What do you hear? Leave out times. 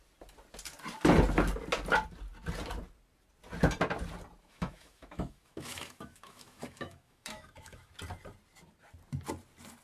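Irregular knocks, clatters and rustles of things being handled, coming in bursts.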